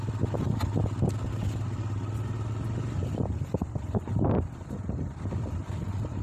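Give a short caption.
A motor vehicle's engine running steadily, with frequent short knocks and rattles over it.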